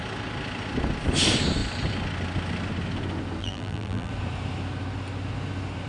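Jet airliner's engines running at taxi power over a steady low hum, with a short hiss of air about a second in.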